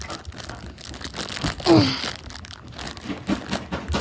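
Shiny plastic wrapper of a small toy package crinkling and tearing as it is worked open by hand, in irregular crackles, with a short vocal sound about two seconds in.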